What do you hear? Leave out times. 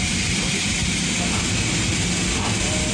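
Steady hiss from a distant steam locomotive approaching with its train, with no distinct exhaust beats.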